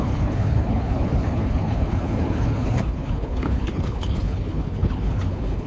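City street traffic: a steady rumble of passing cars. A few short, sharp clicks in the second half.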